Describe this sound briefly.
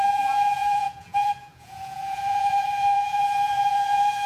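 Steam whistle of a small Grand Sierra Railway steam locomotive blowing a single steady note.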